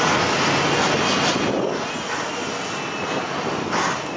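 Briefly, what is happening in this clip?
Heavy construction machinery running.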